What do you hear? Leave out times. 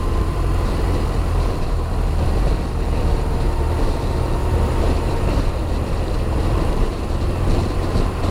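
BMW R1200RT boxer-twin touring motorcycle cruising at highway speed: steady wind rush with a deep rumble of wind on the microphone over the engine and road noise.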